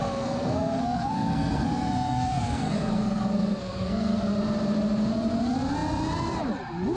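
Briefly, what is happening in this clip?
Four iFlight CyberXing 1777KV brushless motors with PBnJ props on an FPV racing quad whining as the quad flies, heard from the GoPro mounted on it. The pitch rises and falls with the throttle.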